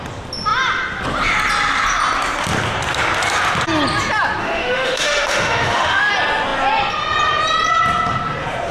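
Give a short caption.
Basketball game sounds in an echoing gym: a basketball bouncing on the hardwood floor, players and spectators calling out, and a few sharp knocks.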